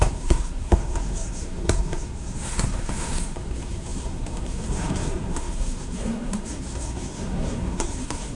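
Marker pen rubbing and scratching across a whiteboard in short writing strokes, with small taps as the tip touches down.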